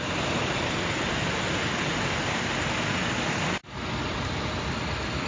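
Steady rushing drone of parked coaches idling, broken for an instant about three and a half seconds in by an edit, then going on unchanged.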